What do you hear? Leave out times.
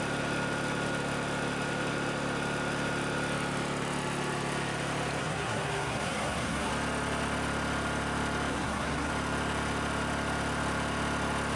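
Honda EU2000i inverter generator's single-cylinder four-stroke engine running steadily.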